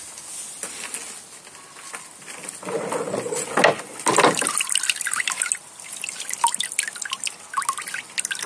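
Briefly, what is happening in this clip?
Rusty steel parts being lifted out of a tub of soaking liquid: splashing and dripping, with a few sharp metal clicks and knocks.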